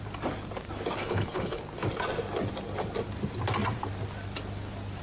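Hand crank of an old magneto desk telephone being turned to ring the exchange: a run of irregular clicking and rattling, with a louder clatter just under four seconds in, over a steady low hum.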